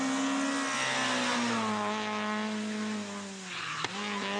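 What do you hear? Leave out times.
Turbocharged Renault Clio Kit Car racing flat out up a hillclimb, its engine note climbing through each gear and dropping back at the shifts.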